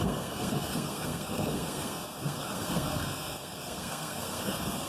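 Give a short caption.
Heavy rain pouring steadily, streaming off a roof edge.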